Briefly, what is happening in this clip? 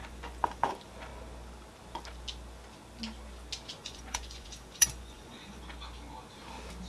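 Metal kitchen tongs clicking and tapping against a ceramic bowl and a wooden board in scattered single knocks as beef slices are laid on the dish.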